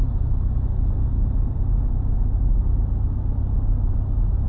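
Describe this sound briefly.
Steady low rumble of a car driving on the road: engine drone and tyre noise, with no breaks.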